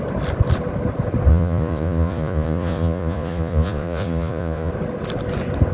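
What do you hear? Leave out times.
A stickerless 6x6 Rubik's cube being turned quickly by hand: runs of irregular plastic clicks and clacks as the layers rotate, with short pauses between runs, over a steady low hum.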